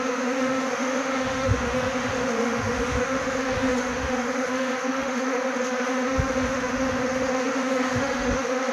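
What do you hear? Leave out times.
Steady buzzing hum of many honey bees flying around a wooden bee box, a dense wingbeat drone that holds level throughout.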